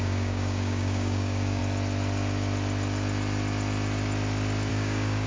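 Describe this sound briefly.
Motorcycle engine held at high revs during a burnout, the rear tire spinning in place.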